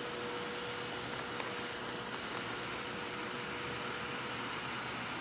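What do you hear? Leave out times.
Vacuum cleaner running with a steady whine and hiss as its floor nozzle is drawn along a freshly sawn concrete control joint, sucking out the cutting dust.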